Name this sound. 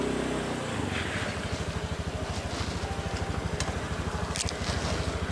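scooter engine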